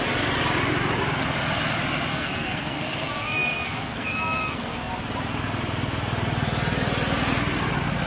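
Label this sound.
engine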